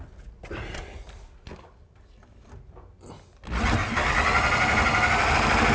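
A corded reciprocating saw with a metal-cutting blade starts suddenly about two-thirds of the way in and cuts steadily into old iron drain pipe, its motor whine climbing a little as it gets up to speed. Before it starts there are only a few faint knocks as the blade is set against the pipe.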